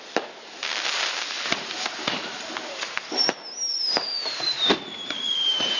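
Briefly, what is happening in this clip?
Fireworks going off: a dense crackle of firecrackers cut by many sharp bangs.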